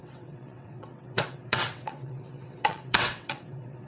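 Kitchen knife striking anchovies against a plastic cutting board: about five sharp knocks, the loudest about one and a half seconds in, just after, and about three seconds in. A faint steady hum runs underneath.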